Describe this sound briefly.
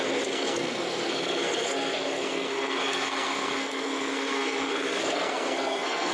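Upright vacuum cleaner running loud and steady as it is pushed over carpet, vacuuming up dead cockroaches, with a steady motor hum under the rush of air and small swells as the head moves.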